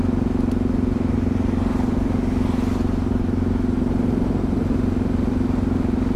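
Yamaha MT-03 660's single-cylinder four-stroke engine running at a steady cruise while riding, its pitch holding constant, with wind rushing over the bike.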